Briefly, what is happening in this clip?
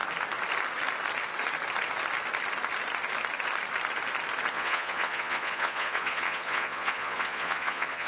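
Theatre audience applauding.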